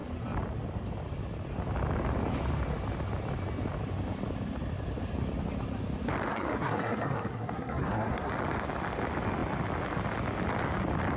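Wind buffeting the microphone from riding on a moving motor scooter, with engine and road noise underneath. The sound changes abruptly about five and a half seconds in, growing brighter and a little louder.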